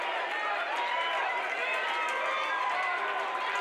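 Crowd of spectators around a boxing ring talking and calling out, many voices overlapping in a steady hubbub.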